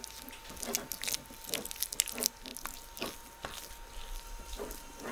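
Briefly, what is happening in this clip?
Silicone spatula stirring and scraping a thick, sticky paste around a stainless steel bowl: irregular short scrapes and light knocks on the metal.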